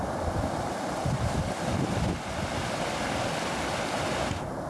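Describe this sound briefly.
Muddy floodwater in a swollen wadi rushing and churning over stones in a steady, loud rush.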